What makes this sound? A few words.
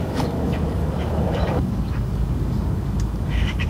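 bird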